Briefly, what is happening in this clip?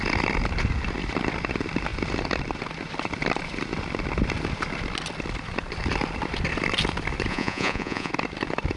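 Ice skates scraping and gliding over clear natural lake ice.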